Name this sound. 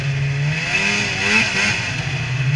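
snowmobile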